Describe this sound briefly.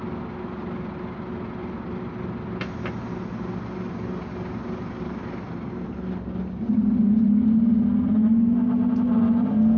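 Scania K230UB city bus running, heard from inside.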